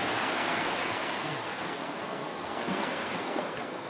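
Small sea wave breaking at the shoreline and washing up the sand, its rush slowly fading as the foam spreads and drains back.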